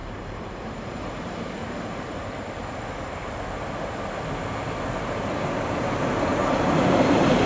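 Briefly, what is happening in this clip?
Diesel multiple unit passenger train approaching, passing close by and running away.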